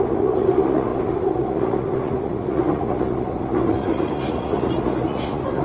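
Seoul Subway Line 2 train running steadily on elevated track, a continuous rumble heard from inside the front car. From about three and a half seconds in, a few short high ticks come about once a second over the rumble.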